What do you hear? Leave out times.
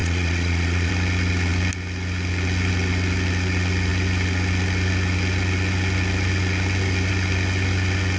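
Deutz-Fahr tractor's diesel engine running steadily while driving.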